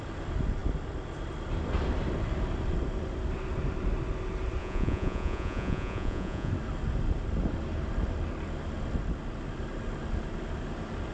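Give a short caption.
A car driving, its engine and tyre noise a steady low rumble.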